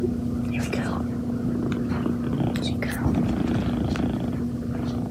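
Domestic cat purring steadily, close by and low in level, with a few soft rustles of a hand stroking its fur.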